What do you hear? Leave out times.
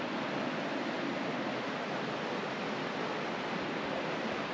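Small mountain creek rushing over rocks and riffles, a steady, even rushing of water.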